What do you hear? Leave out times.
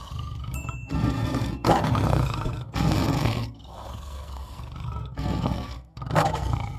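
Lion roaring.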